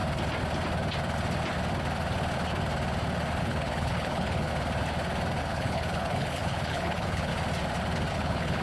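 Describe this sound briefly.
Engine-driven soil screening machine running steadily, with a constant engine drone and a few faint scattered clicks.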